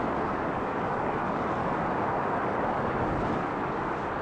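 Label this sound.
turboprop airliner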